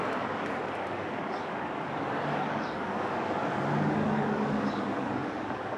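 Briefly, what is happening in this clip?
Street traffic.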